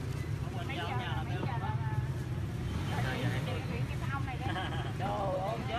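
Steady low drone of engine traffic, with people talking over it.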